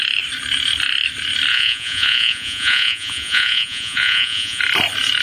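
Frog croaking: a short rasping call repeated steadily, about twice a second.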